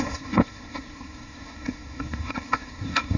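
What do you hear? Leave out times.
A rag rubbing and wiping over the metal plate of a wooden spirit level, a scratchy rubbing with small clicks.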